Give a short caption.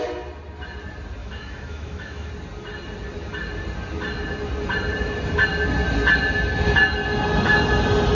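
Approaching Coaster commuter train sounding its horn for the grade crossings: about nine chords, long and short.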